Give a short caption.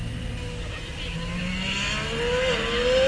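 A racing vehicle's engine accelerates along the circuit.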